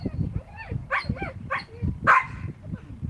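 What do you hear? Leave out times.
A dog barking.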